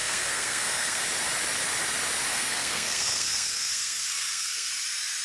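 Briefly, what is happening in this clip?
Steady loud hissing rush around a chiller.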